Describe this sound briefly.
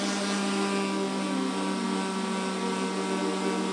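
Chicago Electric random orbital sander running at steady speed, its pad sanding paint bubbles off a car's painted steel quarter panel down toward bare metal. The motor gives an even, unbroken hum.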